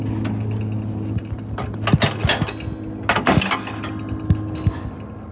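Scattered light clicks and metallic knocks from hands working the metal discharge chute rod and lever linkage under a snowblower's control panel, loudest about halfway through, over a faint steady low hum.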